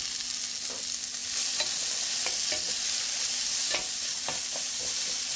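Sliced red onion sizzling in oil in a frying pan as a spatula stirs it, with scattered light knocks of the spatula against the pan. The sizzle gets a little louder about one and a half seconds in.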